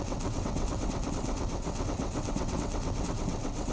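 Steam engine running: rapid, even clattering beats over a steady hiss of steam.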